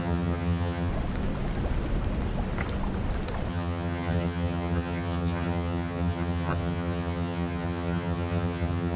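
Steady rain sound: an even hiss of falling rain with scattered drop ticks and a low rumble underneath, used as the cover track that hides a subliminal's affirmations.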